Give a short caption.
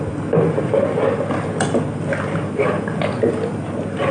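Metal ladle stirring a thick tomato broth in a stainless steel pot, clinking and knocking against the pot's sides and bottom several times.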